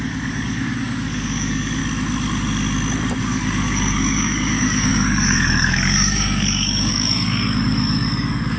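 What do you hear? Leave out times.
Loaded Isuzu Deca dump truck's diesel engine pulling away and driving off.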